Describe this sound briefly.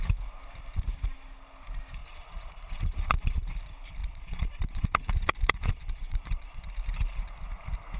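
Mountain bike descending a dirt trail.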